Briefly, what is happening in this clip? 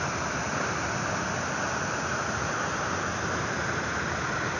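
Waterfall rushing steadily: a constant, unchanging hiss of water falling and splashing onto rock.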